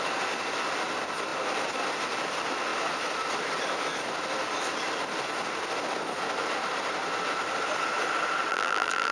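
Steady running noise heard inside a Keikyu New 1000 series stainless-steel motor car at speed: wheels rumbling on the rails with a light clickety-clack. Over it sits a faint steady whine from the Mitsubishi IGBT-VVVF traction equipment, a little louder near the end.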